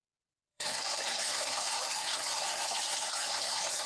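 Steady splashing of water from a Turtle Clean 511 canister filter's spray bar falling onto the surface of a turtle tank. It starts abruptly just under a second in.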